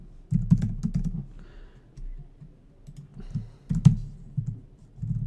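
Computer keyboard typing in short bursts of rapid keystrokes, with pauses of a second or two between the bursts.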